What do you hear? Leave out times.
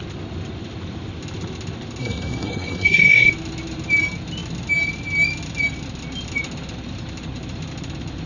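Car engine running and road noise heard from inside the cabin while driving.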